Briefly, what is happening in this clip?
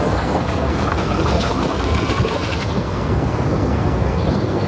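A hooked rainbow trout splashing at the surface of the water as it is played on a fly rod.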